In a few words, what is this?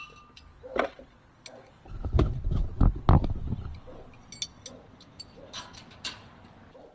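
spray can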